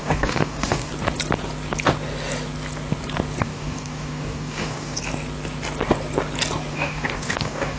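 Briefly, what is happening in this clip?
Close-miked eating sounds: a person chewing rice and chicken curry eaten by hand, with frequent sharp, wet mouth clicks and smacks at irregular intervals. A faint, low, steady hum runs underneath.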